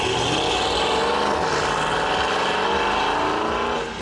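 Mercedes-AMG GT four-door coupe's engine and exhaust as the car accelerates away, the engine note changing in pitch as it pulls off. The sound drops off about four seconds in.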